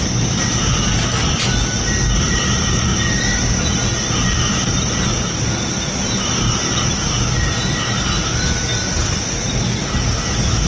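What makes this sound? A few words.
insects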